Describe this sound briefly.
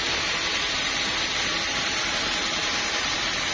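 Band sawmill running steadily with its blade cutting lengthwise through a dry teak log. The noise holds constant throughout.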